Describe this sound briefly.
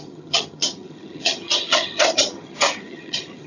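Chalk writing on a blackboard: about a dozen short, sharp, irregular taps and scrapes as the chalk strikes and drags across the board.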